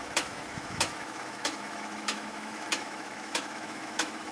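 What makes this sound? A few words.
crossing bell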